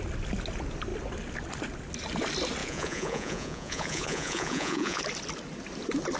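Spinning reel being cranked and handled while fighting a hooked trout, with scattered small clicks and knocks, over the rush of creek water and wind.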